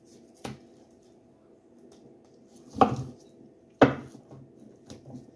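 A tarot deck being shuffled by hand: a sharp click about half a second in, then two louder thumps about a second apart and a few soft ticks of cards against hands and table.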